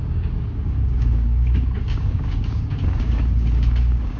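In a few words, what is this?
bus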